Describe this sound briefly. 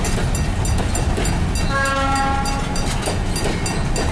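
Container freight train cars rolling past: a steady rumble with wheels clicking over the rail joints.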